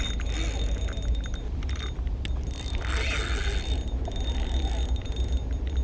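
Spinning reel being cranked to take in line on a hooked salmon, its gears giving a rapid fine ticking.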